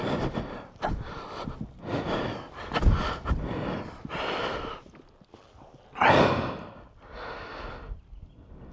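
A person breathing heavily, audible breaths in and out about once a second, with a short lull a little past the middle.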